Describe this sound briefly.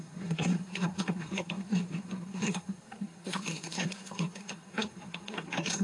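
Hand work on a hood strut's lower mounting bracket.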